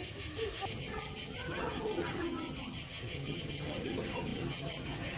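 Cicadas singing: a high, steady chorus that pulses rapidly and evenly.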